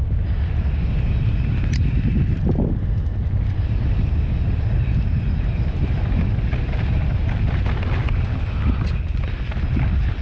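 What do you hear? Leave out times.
Mountain bike ridden down a dirt singletrack.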